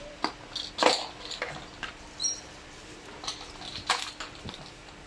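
Hard plastic clicks and knocks as a toy bar is fitted and clipped onto a baby jumper's plastic seat tray, the loudest knock about half a second in, with a short high squeak about two seconds in.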